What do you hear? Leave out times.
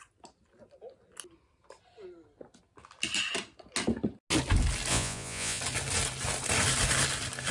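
Thin plastic bread bag crinkling and rustling as a loaf of sliced bread is handled, over a steady low hum.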